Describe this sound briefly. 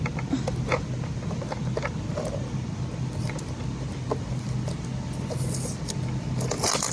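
Hands handling a plastic toy recycle truck and its cardboard box backing. Scattered clicks, knocks and small plastic rattles.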